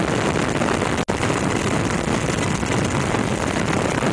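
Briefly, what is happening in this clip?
Steady roar of an aircraft in flight heard from on board, engine noise mixed with wind rush.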